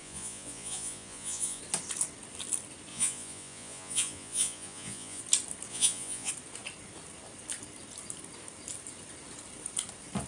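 Eating by hand: soft, irregular wet clicks and squelches as rice and fish curry are mixed with the fingers and chewed.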